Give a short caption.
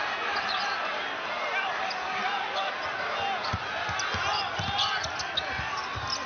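Basketball dribbled on a hardwood court, short knocks under the steady din of a large arena crowd's voices.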